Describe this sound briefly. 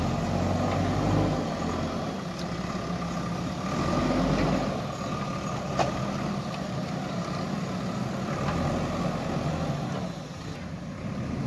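JCB 3DX Super backhoe loader's diesel engine running under working load.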